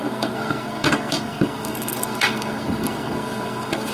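A few light metallic clicks and taps from a folding knife's metal parts being handled during disassembly: two close together a little after a second in, and one more about halfway through.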